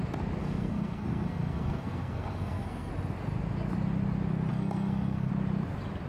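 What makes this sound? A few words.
tennis ball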